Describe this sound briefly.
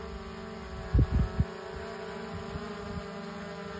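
DJI Mini 4 Pro quadcopter hovering close overhead, its four propellers making a steady buzzing whine of many even tones.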